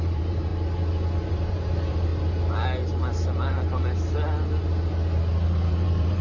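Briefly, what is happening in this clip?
Truck engine and road noise heard from inside the cab while cruising at highway speed: a loud, steady low drone.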